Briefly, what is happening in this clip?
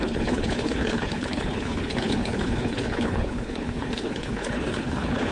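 Steady vehicle running noise: a constant low hum under a continuous rushing noise.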